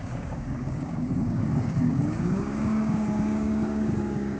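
Kawasaki STX 1100 jet ski's two-stroke three-cylinder engine pulling away. Its pitch rises about two seconds in, then holds at a steady drone.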